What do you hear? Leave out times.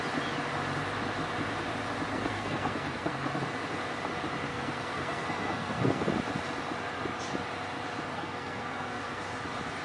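CAT 320D hydraulic excavator travelling on its steel crawler tracks, its six-cylinder diesel engine running steadily under the clank of the track links.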